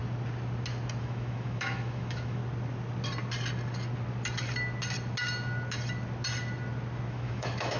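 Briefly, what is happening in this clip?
Metal utensils scraping and clinking against a pan as dak-galbi is stir-fried, scattered through the stretch.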